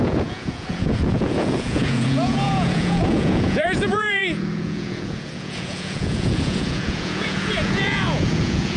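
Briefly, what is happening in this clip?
Strong storm wind buffeting the microphone in a steady rush of noise near a wedge tornado.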